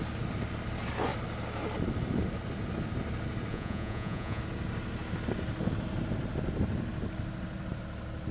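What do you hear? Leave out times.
Wheel loader's diesel engine running steadily while it powers a hydraulic concrete pan mixer.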